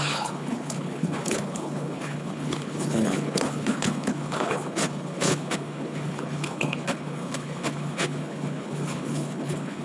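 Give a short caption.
Plastic toy figures being handled and knocked against a wooden floor and stair rail: scattered clicks and clatters over a steady low hum.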